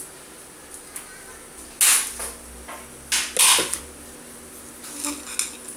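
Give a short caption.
Spoon and dish clinking and scraping as a dog's meal is prepared in its bowl.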